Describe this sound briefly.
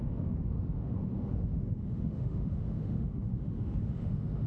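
Steady low rumble of a moving car: wind buffeting the microphone and road noise from the tyres.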